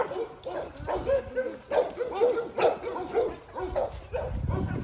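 Pit bulls barking and yipping over and over, short high barks coming two or three a second.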